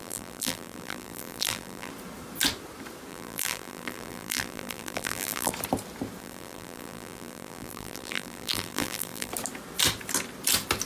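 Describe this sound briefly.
Clear slime being poked and squeezed by hand, giving sharp clicks and pops.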